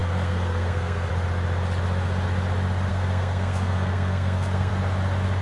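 Heavy logging truck engine running at a steady speed, a deep even drone that fades out at the very end.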